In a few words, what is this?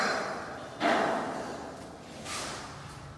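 swiftlet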